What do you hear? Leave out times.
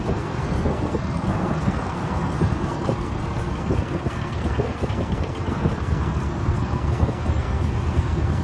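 Jeepney in motion: the engine runs steadily under road noise, with frequent short rattles of the body and wind buffeting the microphone.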